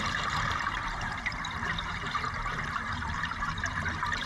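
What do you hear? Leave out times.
A scuba diver breathing through a regulator underwater.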